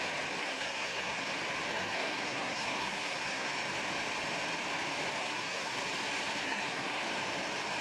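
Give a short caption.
GE90 turbofan engines of a Boeing 777-300ER on final approach through touchdown: steady jet noise with a high whine.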